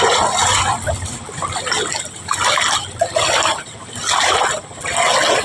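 Wading through shallow floodwater on a paved street, several separate sloshing splashes a second or two apart.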